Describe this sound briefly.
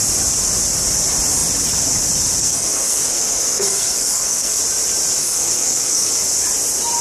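Steady, high-pitched chorus of insects.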